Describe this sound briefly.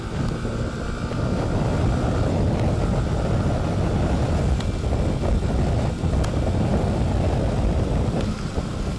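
Yamaha R15 V4 M's 155 cc single-cylinder engine climbing in revs as the bike accelerates.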